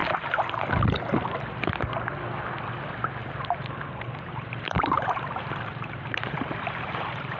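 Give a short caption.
Shallow seawater sloshing and splashing right against a phone held at the waterline, with irregular sharp knocks and swells as the small waves wash over it.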